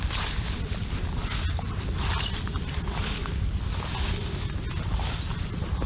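Insects trilling steadily in a high, slightly pulsing tone, over a low rumble.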